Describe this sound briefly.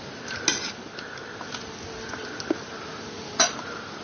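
Metal spoons clinking and scraping against ceramic plates during a meal: a few short, scattered clicks over a faint steady background.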